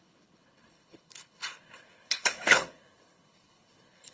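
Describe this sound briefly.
Sharp clicks and small clatters of steel screwdriver bits and a plastic bit case being handled as a bit is picked out and fitted. The clicks come singly and in pairs.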